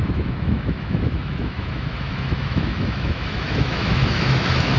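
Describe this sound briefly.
Four-engine turboprop military transport plane, an Airbus A400M, running at full power while taking off from a dirt strip, growing steadily louder with a steady low hum coming through.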